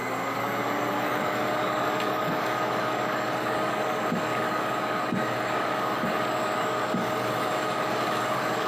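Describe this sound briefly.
A steady electrical hum.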